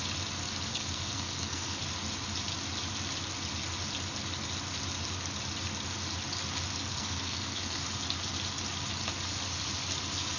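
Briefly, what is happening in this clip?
Chicken pieces and onion sizzling steadily in hot oil in a nonstick wok, over a steady low hum.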